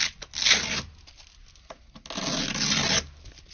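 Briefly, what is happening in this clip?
Small Velcro (hook-and-loop) strips being peeled off a fuzzy fabric board one at a time: about a dozen short, crisp ripping crunches with quiet gaps between.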